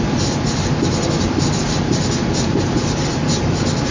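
Dry-erase marker writing on a whiteboard: a quick run of short, faint strokes as a word is lettered.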